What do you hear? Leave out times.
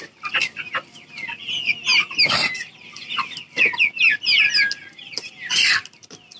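A flock of Vanaraja chickens calling, a dense, unbroken stream of short high clucks and peeps. A few sharp knocks come through.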